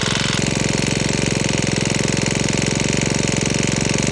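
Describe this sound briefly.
Honda 25 cc four-stroke (OHC) strimmer engine running steadily on its own, having just caught from a primed cold start.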